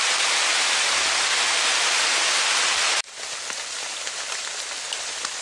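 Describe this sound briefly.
Steady rain falling on leaves and grass, with scattered drops, in several stretches joined by abrupt cuts.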